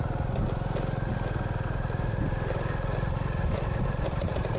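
A small engine running steadily at an even speed, with no revving.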